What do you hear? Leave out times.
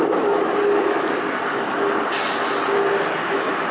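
The Rolls-Royce Trent 700 turbofans of an Airbus A330-243 on approach give steady jet engine noise, with a constant whining tone running through it.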